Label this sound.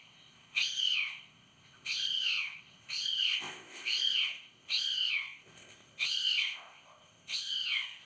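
cat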